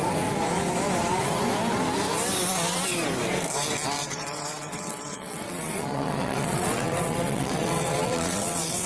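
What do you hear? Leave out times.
Several radio-controlled off-road racing buggies run on a dirt track. Their small engines rev up and down in overlapping whines that rise and fall as they race past.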